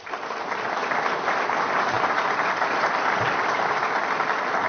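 Audience applauding at the end of a talk: the clapping starts suddenly, swells over the first second and then holds steady.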